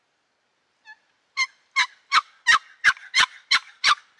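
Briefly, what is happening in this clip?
Turkey calls.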